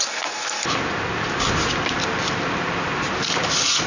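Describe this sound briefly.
Plastic clicks and rattles of hands refitting parts onto an electric polisher, sped up and thin-sounding.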